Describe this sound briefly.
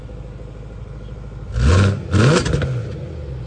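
BMW E92 M3's V8 through an Armytrix valved exhaust with the valves closed: idling steadily.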